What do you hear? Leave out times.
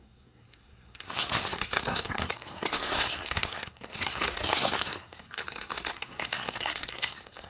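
Plastic bags and packaging of craft supplies crinkling as they are rummaged through. It comes in irregular bursts.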